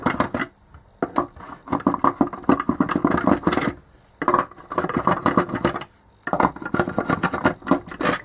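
Screws being turned out of the lid of a plastic enclosure: about four bursts of rapid clicking and scraping, each a second or more long, with short pauses between.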